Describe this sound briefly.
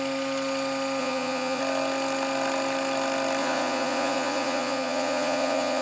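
Sherline mini mill's spindle running steadily while an end mill cuts a step into a steel block: a steady whine over the hiss of cutting.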